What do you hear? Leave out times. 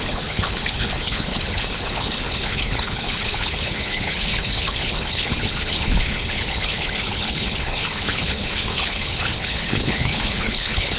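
Pond spillway bowl pouring a thin stream of water into the pond below: a steady trickling splash.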